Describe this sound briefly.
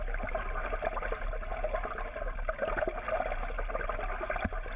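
Swimming-pool water heard from underwater: a continuous rushing, bubbling noise from swimmers' kicks and strokes over a steady low hum.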